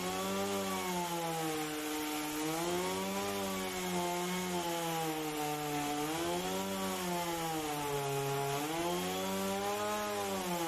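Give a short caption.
Two-stroke chainsaw cutting into a large block of wood.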